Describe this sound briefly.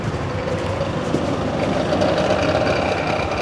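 A motor vehicle running and growing gradually louder.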